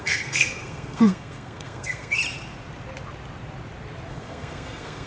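Juvenile long-tailed macaque giving short shrill screeches in two quick pairs, the distress calls of a young monkey being grabbed and hit by a dominant male. Between the pairs comes one louder call that falls sharply in pitch, over a steady low rumble.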